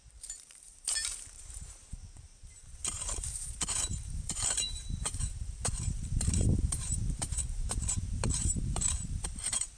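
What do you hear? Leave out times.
Metal digging blade chopping into hard, stony soil around a shrub's roots.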